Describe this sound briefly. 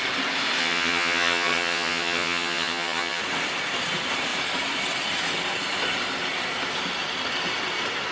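Railway coaches and wagons of a passing museum train rolling by close up.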